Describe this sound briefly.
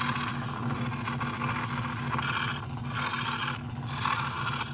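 Scroll saw running and cutting small wooden parts.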